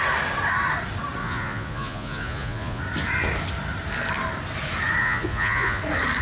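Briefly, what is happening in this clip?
Crows cawing repeatedly in several short bouts, fairly faint in the background.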